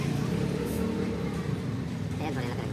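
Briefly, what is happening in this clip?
Men's voices talking in the background.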